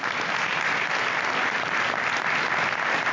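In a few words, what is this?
audience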